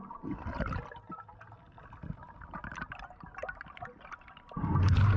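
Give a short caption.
Scuba diver breathing through a regulator underwater.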